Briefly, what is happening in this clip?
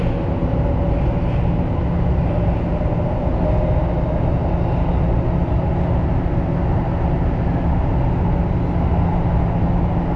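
Tokyo Metro Marunouchi Line subway train running, heard from inside the front car.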